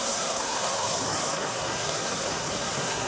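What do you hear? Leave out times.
1967 Ski-Doo Olympique's 250 cc single-cylinder two-stroke engine running under way.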